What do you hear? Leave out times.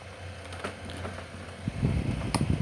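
Comfort Zone fan being handled, with a few sharp clicks.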